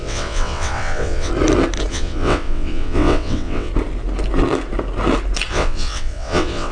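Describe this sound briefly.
Hard frozen ice coated in matcha powder being bitten and chewed: a dense, continuous run of sharp cracks and crunches.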